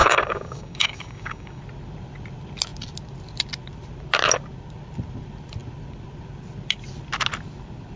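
Hard kitchen objects being handled, giving a handful of sharp clinks and clatters, the loudest near the start and about four seconds in, over a low steady hum.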